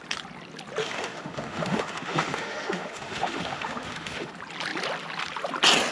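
Water sloshing and splashing close by, full of small irregular drips and clicks, with a short louder burst of noise about five and a half seconds in.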